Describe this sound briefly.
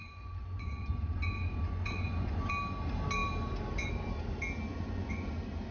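Norfolk Southern freight train passing close by: its EMD SD40-2 and SD60E diesel locomotives go by working at full power with a deep engine rumble.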